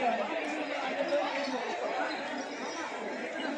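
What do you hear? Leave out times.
Several men talking and calling out at once, overlapping chatter with no single voice standing out.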